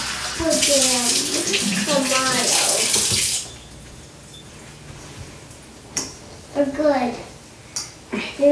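Water running from a kitchen tap, shut off suddenly about three seconds in. A few light clicks follow.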